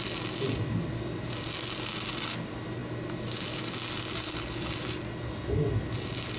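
A metal fork cutting into a whipped, soufflé-style omelette with a thin browned skin: four scratchy, tearing strokes, each about a second long, with short pauses between them.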